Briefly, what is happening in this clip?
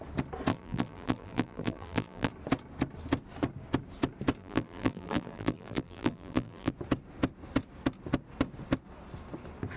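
A steel cleaver chopping diced onion and peppers on a wooden board.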